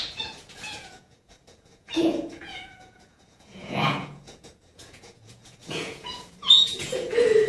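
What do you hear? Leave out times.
Budgerigar chirping and chattering in a series of short, high warbling calls with quiet gaps between them.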